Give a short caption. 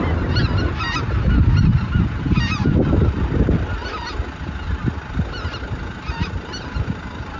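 A large flock of geese calling in flight.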